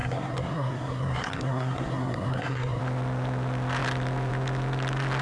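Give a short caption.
Car engine heard from on board while driving, its note rising slowly as the car gathers speed.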